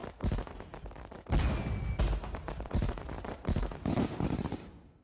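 Fireworks: a rapid, crackling string of pops mixed with several deep booms. It breaks off briefly near the end and then starts again.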